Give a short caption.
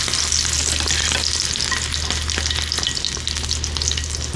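Foie gras searing in a hot pan in its own rendered fat.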